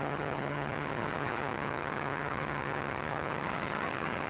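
Steady drone of a Cessna 208 Grand Caravan's single PT6A turboprop engine and propeller in flight.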